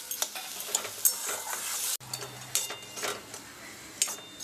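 Metal spatula stirring, scraping and mashing boiled green peas in a metal kadai, with irregular clinks and knocks of metal on the pan over a faint sizzle.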